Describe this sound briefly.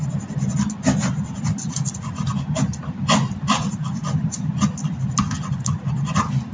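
Ink pen nib scratching across paper in many short hatching strokes.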